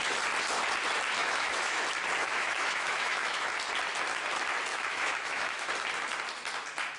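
Crowd applauding with many hands clapping. It starts suddenly and dies away near the end.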